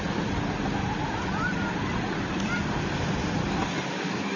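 Wave pool water churning and washing against the concrete wall over a steady low hum, with faint shouts and voices of many swimmers.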